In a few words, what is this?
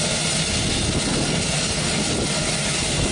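jet airliner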